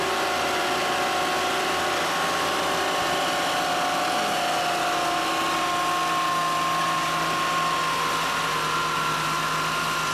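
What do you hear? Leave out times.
Diesel engines of farm machinery, a straddle tractor and a telehandler, running steadily; the engine note shifts to a new pitch a few times.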